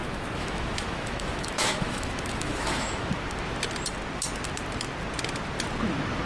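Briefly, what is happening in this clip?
Wood fire in a small steel fire pit, crackling with scattered sharp pops.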